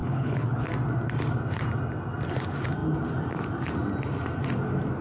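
Handmade paper-and-tape squishy being squeezed in the hand, its taped paper crinkling in irregular sharp crackles.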